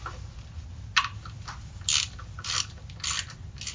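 Ratchet wrench clicking in several short bursts, about half a second apart, as the ground-wire nut on the motor's wiring bracket is loosened.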